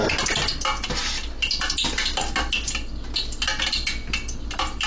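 Kitchen utensils and cookware clinking, knocking and scraping against pots, pans and bowls as food is moved between them: a run of small knocks with a louder, noisier burst near the end, over a low steady hum.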